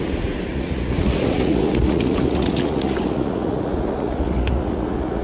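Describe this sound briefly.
Ocean surf breaking and washing up a sandy beach, the noise swelling and easing several times as waves come in.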